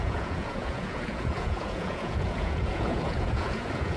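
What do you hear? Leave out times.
Sea waves washing in among shore rocks: a continuous surging wash that swells and ebbs.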